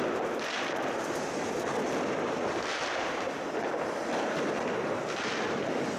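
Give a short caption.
Ground firework fountains spraying sparks, giving a loud, continuous hissing crackle.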